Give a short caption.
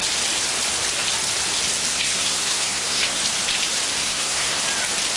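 Heavy tropical rain pouring down on palm fronds and lawn: a steady dense hiss full of drop ticks.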